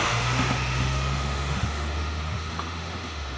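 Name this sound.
train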